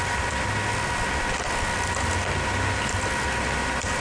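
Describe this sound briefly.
Computer keyboard typing: a series of irregularly spaced keystrokes over a steady background hum.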